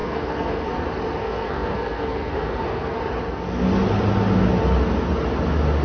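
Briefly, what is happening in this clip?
State Railway of Thailand air-conditioned diesel railcar set running at a station with a steady rumble of wheels and engines.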